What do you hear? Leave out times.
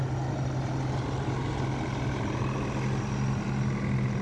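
New Holland TD-series diesel tractor engine running at a steady speed.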